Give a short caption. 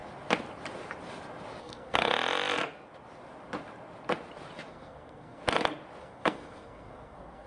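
Propeller of a P.A.W. 2.49 cc model diesel engine being flicked over by hand again and again, each flick a sharp snap.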